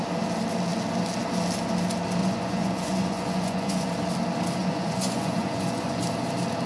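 Metal lathe turning slowly at 160 rpm while a large twist drill, power-fed from the carriage, bores into a 6082 aluminium bar: a steady machine hum with frequent light, irregular ticking as long spiral chips curl off the drill.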